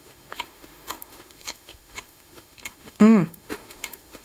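A person chewing a mouthful of pastry close to the microphone: soft, irregular mouth clicks and smacks. About three seconds in comes one short hummed voice sound, the loudest moment.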